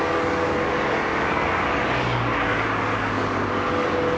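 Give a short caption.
Hamm HD 150 tandem asphalt roller's diesel engine running steadily as it works, with a whine that comes and goes.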